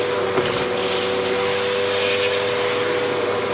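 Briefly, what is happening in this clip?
Bissell PowerForce upright vacuum running through its hose and crevice tool, sucking up a pile of dust, lint and paper scraps from carpet. The motor hum dips in pitch and recovers several times as the nozzle works into the debris, with crackles and ticks of bits rattling up the hose.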